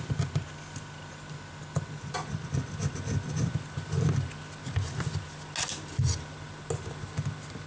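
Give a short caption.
Flat metal scraper blade scratching old silicone-like display adhesive off a Huawei Mate 8's metal frame in short, irregular strokes and clicks; the residue is coming off stubbornly. A faint steady low hum runs underneath.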